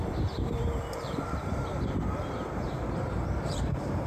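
Wind rumbling and buffeting on the microphone, with a few short bird chirps near the start and again near the end.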